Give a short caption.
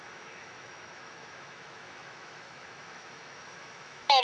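Diesel engine of a Brandt hi-rail truck running steadily as it moves slowly along the track.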